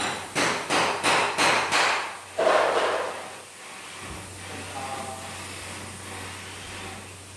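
A quick run of about six sharp knocks, roughly three a second, then one louder, longer knock, over a steady hiss.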